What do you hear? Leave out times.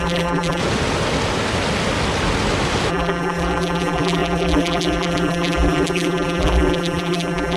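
Small waterfall and stream rushing over rocks, heard close up: a steady, loud rush of water.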